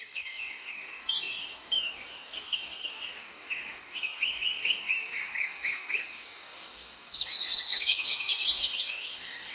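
Several birds chirping and singing together, a dense run of quick high chirps and short down-sweeping notes that grows busier and louder near the end.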